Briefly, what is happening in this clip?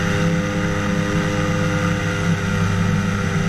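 Engine and propeller of a microlight flying boat, a trike wing over an inflatable boat hull, running steadily in cruise flight. It is a constant, loud drone that holds the same pitch throughout.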